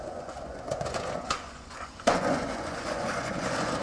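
Skateboard wheels rolling over rough asphalt, with a few light clicks and one loud sharp clack of the board a little over two seconds in.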